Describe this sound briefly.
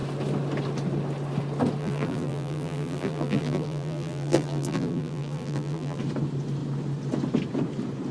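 Automatic car wash heard from inside the car.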